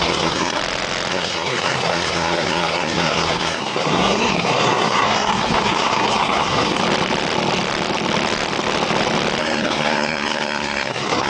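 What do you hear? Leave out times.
Motor scooter engines running steadily as the scooters ride along, under a constant rush of noise.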